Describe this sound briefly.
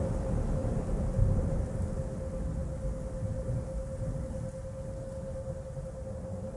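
Low rumble of thunder slowly dying away, under a steady 528 Hz pure tone.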